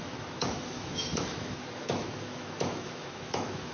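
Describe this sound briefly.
Heavy meat cleaver chopping mutton on a wooden stump chopping block.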